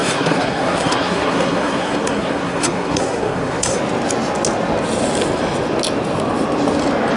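Thin wooden kumiko strips clicking lightly against each other and the board as they are lined up and straightened by hand: a few scattered sharp clicks, the loudest near the middle, over a steady room hum.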